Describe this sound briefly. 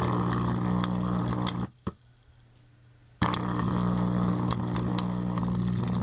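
Microwave oven transformer's high-voltage output arcing between wire probes under water in a glass jar: a loud electrical buzz switched on in three short bursts.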